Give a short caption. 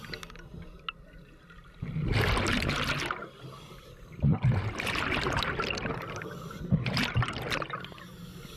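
Open-circuit scuba diver breathing through a regulator underwater.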